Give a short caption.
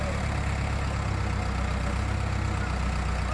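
Diesel engine of a mobile hydraulic crane running steadily as it lifts a load.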